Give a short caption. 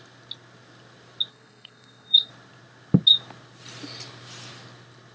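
A sharp thump, a few small knocks and clicks, and several very short high blips.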